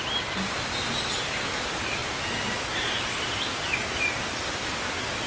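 Outdoor rural ambience: a steady background hiss with faint, scattered bird chirps.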